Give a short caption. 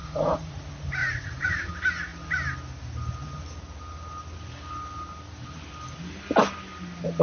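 White domestic ducks calling: a few faint short calls early on.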